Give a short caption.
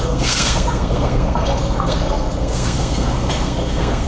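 Kitchen handling sounds: a few light knocks and clatters of pots and utensils over a steady low hum.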